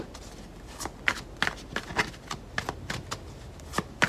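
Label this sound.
playing cards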